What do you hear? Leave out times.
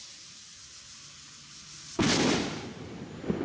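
Silly Cow fireworks rockets.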